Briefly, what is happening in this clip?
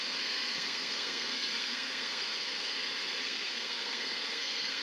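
Steady hiss of oil refinery plant.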